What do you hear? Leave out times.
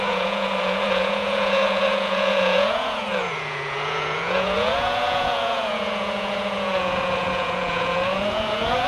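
iFlight Titan DC5 FPV quadcopter's motors and propellers whining in flight, the pitch rising and falling with the throttle.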